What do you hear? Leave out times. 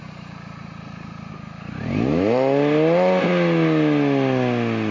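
2004 Mini Cooper S (R53) supercharged 1.6-litre four-cylinder revved at a standstill through its stainless steel exhaust: six throttle blips, each rising quickly in pitch and falling back towards idle, the fifth held longer at high revs.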